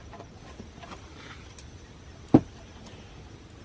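A single solid knock about two and a half seconds in, as a piece of firewood is set down, with a few small ticks over faint background noise.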